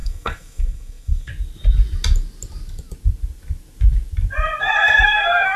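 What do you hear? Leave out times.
Computer mouse clicks and keyboard key presses.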